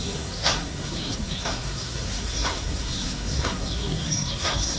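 Wall clock ticking steadily, one tick a second, with faint high bird chirps between the ticks.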